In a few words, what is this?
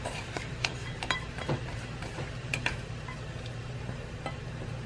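mixing bowl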